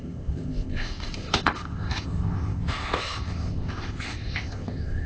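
A page of a picture book being turned by hand: a few soft paper rustles, then a longer swish of the page about three seconds in, over a low steady hum.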